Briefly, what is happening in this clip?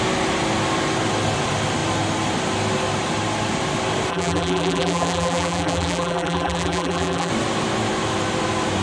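Steady hum of machinery in a machine shop: fan-like running noise with a few steady tones over it, as from a powered-up CNC machine's cooling fans and pumps.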